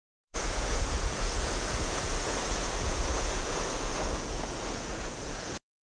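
Plastic sled being towed over rough, skate-scarred ice, with wind on the microphone: a steady rushing hiss over a low rumble. It starts abruptly about half a second in and cuts off suddenly near the end.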